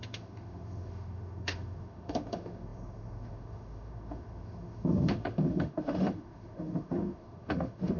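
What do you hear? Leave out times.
Car window regulator and its cables knocking and clicking against the metal inner door panel as it is worked by hand into the door cavity.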